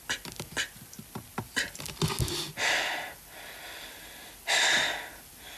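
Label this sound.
breathing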